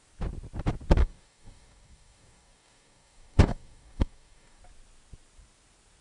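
Sharp knocks against a blackboard: a quick run of about four near the start, then a louder one about three seconds in, followed by a smaller one a moment later.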